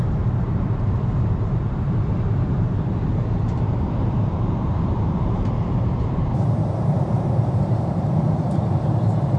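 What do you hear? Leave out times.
Steady in-flight cabin noise of a Boeing 777-300ER at cruise: a deep, even rumble of engines and airflow.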